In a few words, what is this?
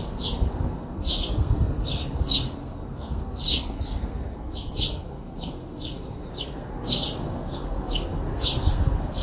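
bird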